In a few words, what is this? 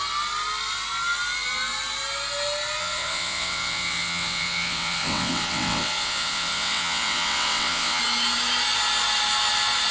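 CNC router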